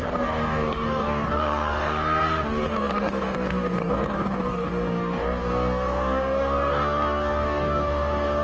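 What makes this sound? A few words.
motorcycle exhaust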